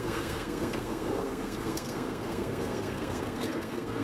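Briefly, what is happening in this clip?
Engine of a 1927 vintage bus running steadily as the bus drives along, heard from inside the passenger saloon, with a few sharp knocks from the body.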